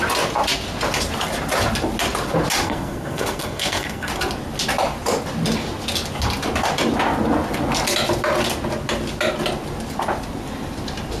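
Kittens' claws scrabbling and scratching on the bark of wooden cat-tree branches as they climb and wrestle: many short, irregular scratches and taps.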